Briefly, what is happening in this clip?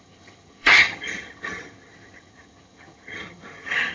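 A person with a mouthful of dry coffee grounds sputtering.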